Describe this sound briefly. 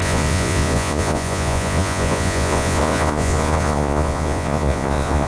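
Tow boat's engine running steadily at speed, mixed with rushing water from the wake and heavy wind buffeting the microphone.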